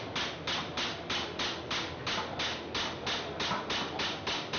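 Airsoft pistol fired in quick, steady succession, about four shots a second, during a timed speed-shooting run at a target array.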